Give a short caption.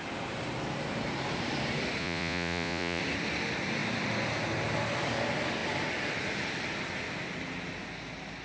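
Decorated dekotora truck driving past on a wet road, its engine and tyre hiss swelling as it passes and fading as it goes away, while its air horns sound a string of short notes that change pitch.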